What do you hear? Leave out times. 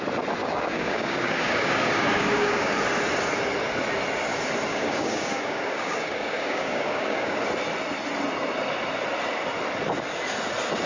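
Train running on the line.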